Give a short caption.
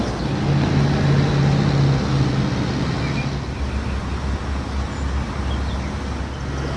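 Outdoor street ambience: a steady low hum of road traffic and idling engines, changing character a couple of times as the shots change.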